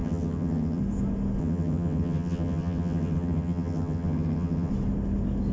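Scania OmniCity city bus driving, heard from inside the passenger cabin: a steady engine drone with a constant hum and low road rumble.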